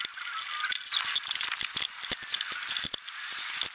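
Quick clicks, taps and rattles of hand tools and loose screws against a portable bandsaw's housing and a metal bench as the saw is taken apart. The sound is thin and tinny, with no low end.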